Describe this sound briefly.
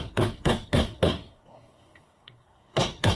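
Hammer striking a bolt held as a punch against the shaft of a Sherwood G65 raw water pump, knocking the shaft loose to drive the seal and bearings out the back of the pump.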